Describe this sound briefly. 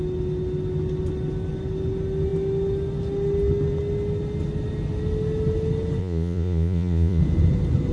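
An airliner's jet engines heard from inside the cabin.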